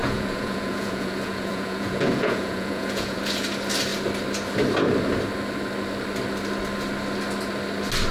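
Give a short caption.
Kitchen pots, utensils and a paper bag being handled, with several sharp clinks and knocks now and then over a steady low hum.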